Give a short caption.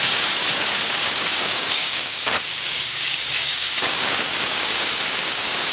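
Borewell drilling rig running with a loud, steady hissing rush of air.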